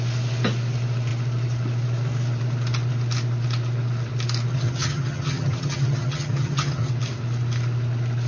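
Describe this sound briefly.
Wooden spoon stirring chicken adobo in a stainless steel pot, with scattered clicks and scrapes against the pot, while the sauce sizzles as it cooks down almost dry.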